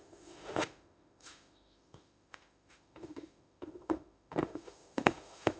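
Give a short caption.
Hockey stick blade clacking against pucks on a homemade shooting pad, in quick runs of taps with quiet gaps between them and a few louder single cracks of shots.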